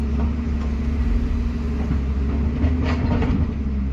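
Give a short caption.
JCB JS205 LC tracked excavator's diesel engine running under load, heard from inside the cab as it digs and swings soil into a tipper truck.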